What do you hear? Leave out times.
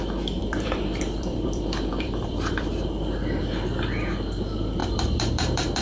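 A metal teaspoon scraping and tapping inside the filter cup of a Thomson Scenium portable coffee maker, moving the coffee grounds off the mesh screen so the coffee can drain through. Light scattered clicks.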